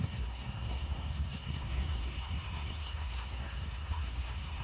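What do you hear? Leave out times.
Outdoor ambience: a steady high insect chorus over a low, uneven rumble.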